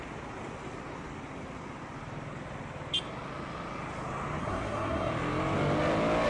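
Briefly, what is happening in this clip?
KTM Duke single-cylinder motorcycle engine.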